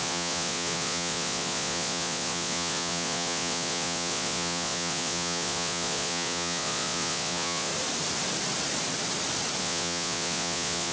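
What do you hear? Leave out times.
Waterfall cascading down rock close by: a steady, loud rush of falling water with no breaks.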